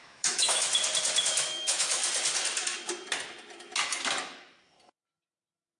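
Rapid mechanical clicking and clattering, several clicks a second, with a few louder knocks near the end, cutting off abruptly about five seconds in.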